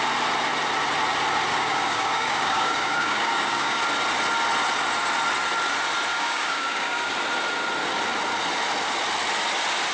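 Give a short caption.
A diesel multiple unit running past close by.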